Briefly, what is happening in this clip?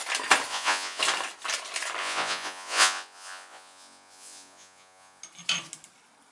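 Metal plumbing fittings on a boiler's circulator pump flange clinking and rattling as they are handled and fitted by hand.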